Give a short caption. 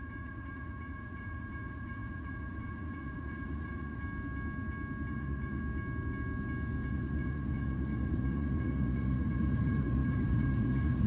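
Diesel-hauled freight train approaching and passing.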